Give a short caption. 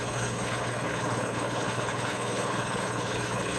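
CNC milling machine cutting S-NiCr35-3 chromium-nickel cast iron of 60 HRC: the spindle and cutter run with a steady low hum and machine noise that stays even throughout.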